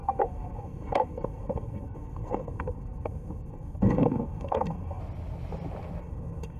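Scattered plastic clicks and knocks as the lid of a 12-volt Igloo car refrigerator is handled and opened, with one louder thump about three and a half seconds in.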